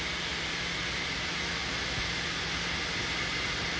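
Steady noise inside a car cabin: a low hum with an even hiss and no sudden events.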